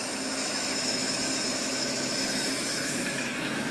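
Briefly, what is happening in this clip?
MerCruiser 3.0 L four-cylinder marine engine, freshly installed and fuel-primed, starting on the first turn of the key.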